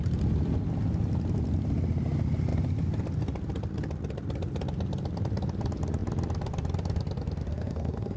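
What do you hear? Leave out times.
A large group of motorcycles running and riding off one after another.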